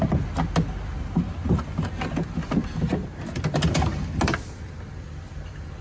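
Knocks, clacks and rattles of a Volkswagen Vento's plastic boot trim panels being handled and worked loose, a string of short hits with the two loudest clacks about half a second apart a little after three and a half seconds in. The handling stops about four and a half seconds in.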